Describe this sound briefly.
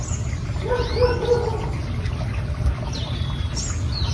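A mixed flock of small aviary finches and canaries chirping and calling.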